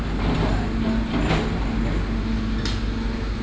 Taipei city, Taiwan - Road construction
13 November 2012, ~11:00